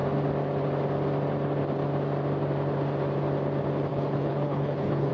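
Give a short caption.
Tow boat's engine running steadily under way, one nearly constant engine note, over the rush of spray and wind.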